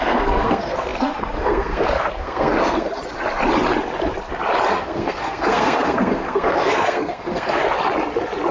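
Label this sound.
wading footsteps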